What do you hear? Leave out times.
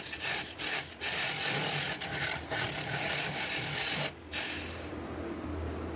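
A turning tool cutting into a large Albizia lebbeck blank spinning on a woodturning lathe: a loud, rough, uneven scraping hiss with a few brief breaks as the tool is lifted.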